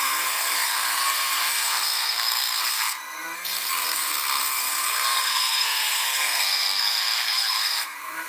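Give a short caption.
Handheld rotary tool with a small grinding wheel running and grinding on metal, its whine sagging in pitch under load and climbing back several times. It is grinding away the crimped metal tabs that clamp the top plate of a speedometer's odometer frame.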